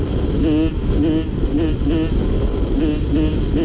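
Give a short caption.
Honda CR85 two-stroke single-cylinder engine under way on a dirt trail.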